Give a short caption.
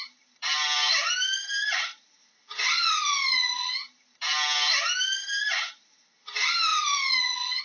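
Orca calls.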